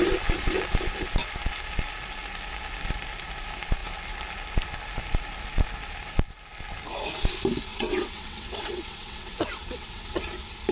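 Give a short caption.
Curry masala sizzling in oil in a steel pot over a wood fire, with a steel skimmer scraping and clinking against the pot as it is stirred, many sharp knocks over a steady hiss.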